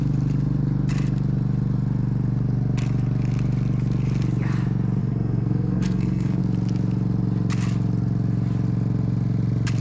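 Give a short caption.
Heavy diesel machine engine running steadily.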